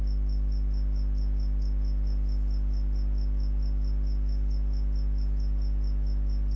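An insect chirping steadily in short high-pitched pulses, about five a second, over a constant low hum.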